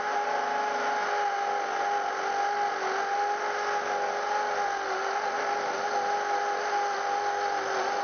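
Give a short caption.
Craftsman V20 brushless 1/2-inch hammer drill running in hammer mode, boring a half-inch masonry bit into a masonry block.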